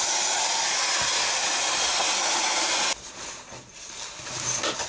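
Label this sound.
hair dryer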